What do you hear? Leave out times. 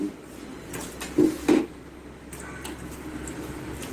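Eating sounds: chewing and mouth noises, with fingers mixing rice and dal on a steel plate.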